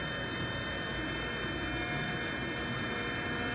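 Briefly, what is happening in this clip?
Desktop 5-axis CNC engraver milling a dental model: the spindle runs at speed while a small end mill cuts the clear plastic blank. Steady whine made of several constant tones, with small irregular cutting ticks.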